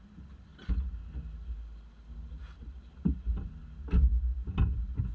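Wind buffeting a low-mounted camera's microphone: a low rumble broken by sudden thumps, once about half a second in and several times in the second half.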